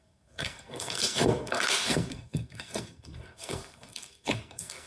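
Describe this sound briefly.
Hands kneading, stretching and folding a large lump of slime with clay mixed in: sticky squishing with dense clusters of crackly clicks, in bouts separated by a few short pauses.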